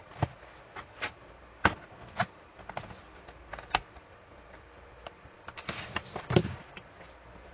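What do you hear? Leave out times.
Plastic clips of a Toshiba Satellite C55 laptop's bottom case snapping loose as the back cover is pried off with a pry tool: irregular sharp clicks and snaps.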